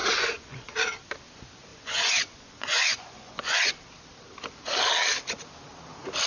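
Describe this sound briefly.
Putty knife blade scraping across the metal mould plate of a chalk-moulding machine, clearing excess wet chalk slurry off the filled mould cavities.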